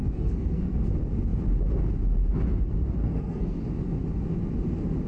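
Seoul Subway Line 2 train running on elevated track, heard from inside the car as a steady low rumble of wheels and running gear, with a few faint clicks.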